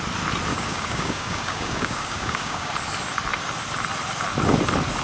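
Passenger train pulling away down the line: steady rumble and rattle of its coaches' wheels on the track, with faint clicks. The sound swells about four and a half seconds in and changes abruptly just before the end.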